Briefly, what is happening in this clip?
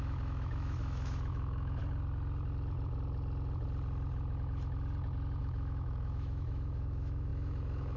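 Snowmobile engine idling steadily, with a few light clicks.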